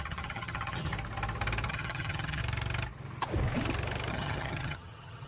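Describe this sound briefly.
Vehicle engine sound running and revving, laid over the toy trucks, its tone changing abruptly several times.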